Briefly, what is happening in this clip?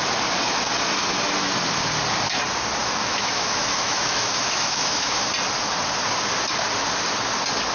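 Toast frying on a hot griddle with a steady sizzle, with irregular sharp clicks and taps of utensils.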